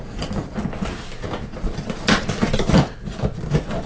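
A card scraping and picking at the tape seal of a cardboard box, with irregular scratching and a few sharp clicks and taps, two of them in the second half.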